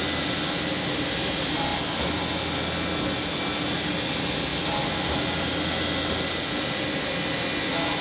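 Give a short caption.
Doosan PUMA 2600SY II CNC lathe running a drilling cycle in 316 stainless steel with a Kennametal SGL drill and coolant spray: a steady machining noise with a constant high-pitched whine over it. The drill sounds healthy, still going strong at about 400 holes.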